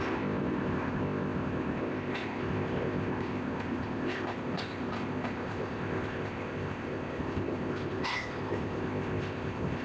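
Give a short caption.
Loaded coal hopper cars rolling past on a curve as the train climbs the grade: a steady rumble of steel wheels on rail, with sharp clicks at the rail joints.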